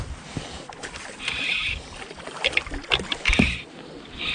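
Spinning reel being cranked in three short whirring bursts while a hooked largemouth bass is brought in to the bank, with low thumps of handling and wind among them.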